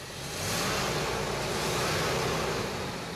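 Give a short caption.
Chevrolet 305 small-block V8 with an Edelbrock carburetor idling, its throttle blipped by hand at the carburetor linkage. The engine revs up and falls back to idle in three spells.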